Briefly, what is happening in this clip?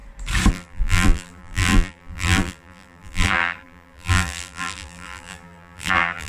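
Chef's knife slicing a large onion on a cutting board.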